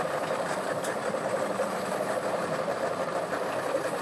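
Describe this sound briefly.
Boat outboard motors idling at a dock: a steady, even running sound that holds without change.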